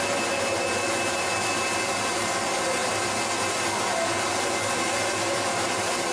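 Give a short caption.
Steady machinery noise from a processing floor: electric motors on the mixing tanks and other plant running. It is a constant whir with several steady tones in it and never changes.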